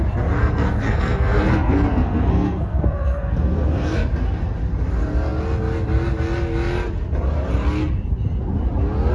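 Vehicle engine revving repeatedly, its pitch climbing and falling several times over a heavy low rumble.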